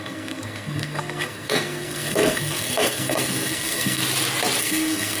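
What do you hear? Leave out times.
Chopped onion and garlic sizzling in hot oil in a nonstick kadai.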